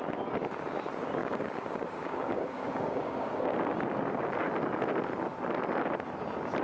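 Wind buffeting the microphone aboard a moving passenger ferry, a steady rushing noise that swells and dips, with the ferry's engine and water noise underneath.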